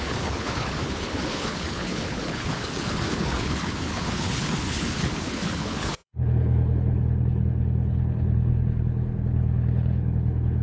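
The rushing splash of a motor sailer's bow wave as the hull cuts through the water. After a sudden cut about five and a half seconds in, the boat's inboard engine runs with a steady, even drone.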